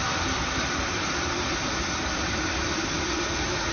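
Water from a garden hose running into a watering can: a steady hiss.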